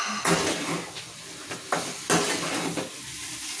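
A metal spoon stirring chicken fry in a steel kadai, with repeated scrapes and clinks against the pan every second or so over the sizzle of the masala frying.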